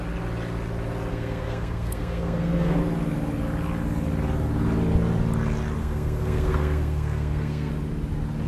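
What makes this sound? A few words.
motor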